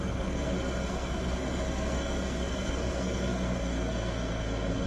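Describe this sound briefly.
4WD driving along a gravel track.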